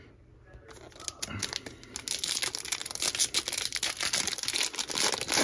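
Foil wrapper of a 2021 Donruss Optic football card pack crinkled and torn open by hand. The dense crackle starts about half a second in, with a sharp rip just before the end.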